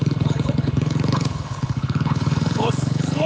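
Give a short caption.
Small gas engine of a tracked motorized snowboard running under throttle, its sound sagging and picking up again a few times. This machine only reaches about half speed before it bogs out, which the owner suspects is the choke or a fault left by earlier wiring damage.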